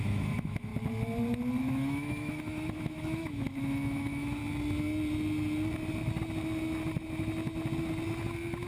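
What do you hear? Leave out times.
Yamaha R1 sport bike's inline-four engine under hard acceleration, recorded onboard with heavy wind rush.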